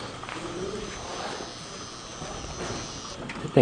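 A faint, steady high-pitched buzz from the 1979 General Elevator's equipment, cutting off sharply about three and a half seconds in.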